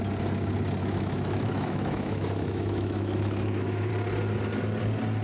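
Diesel engines of Challenger 2 main battle tanks running as a convoy drives past, a steady deep engine note.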